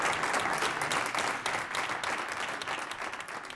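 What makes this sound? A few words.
applause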